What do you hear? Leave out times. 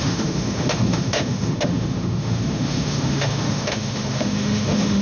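1999 Subaru Outback's flat-four engine running at a steady low pitch as the car rolls along a rough dirt road, heard from inside the car. Scattered knocks and rattles come from the car going over bumps.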